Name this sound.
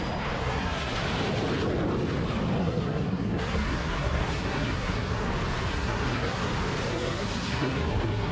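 jet engine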